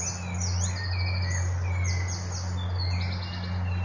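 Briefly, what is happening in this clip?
Several small songbirds singing and calling, faint.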